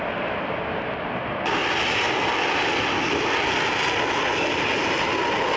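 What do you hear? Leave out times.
Loud, steady jet noise from an F-35 Lightning II's single F135 turbofan as the fighter flies low past the crowd.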